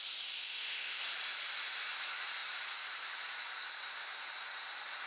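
CO2 venting out through a fill station's open exhaust valve with a loud, steady hiss: the pin-valve tank is being purged after its short chill fill.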